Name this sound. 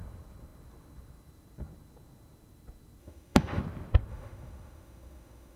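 fireworks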